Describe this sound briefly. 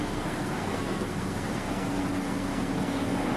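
A machine engine running steadily, a low drone with a hum, most likely the asphalt crack sealer's engine.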